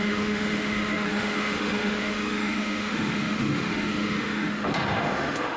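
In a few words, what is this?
laser cutter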